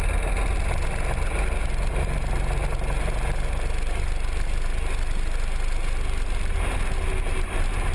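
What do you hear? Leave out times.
Piaggio MP3 three-wheeled scooter on the move: its engine runs steadily under a heavy low rumble.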